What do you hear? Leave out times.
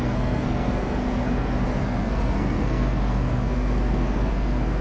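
Steady low hum and rush of noise inside the passenger cabin of an SRT Red Line electric commuter train (a Hitachi electric multiple unit).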